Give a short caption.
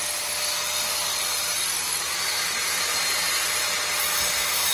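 Handheld angle grinder with a cutting disc running continuously and cutting into a cement-plastered wall: a steady high whine over gritty grinding noise, swelling and easing a little as the disc bites.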